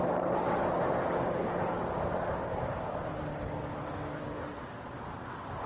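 Volkswagen Golf V GTI's turbocharged 2.0-litre four-cylinder engine and exhaust heard from behind as the car speeds away after a high-speed pass, its note fading steadily into the distance.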